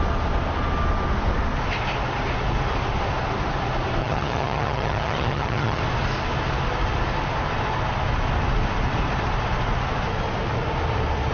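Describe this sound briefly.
Heavy trucks' engines and freeway traffic running steadily, a constant low rumble with no single event standing out.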